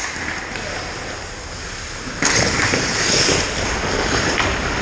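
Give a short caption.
Ice hockey rink sounds: skate blades scraping and hissing on the ice, broken by several sharp knocks of sticks and puck.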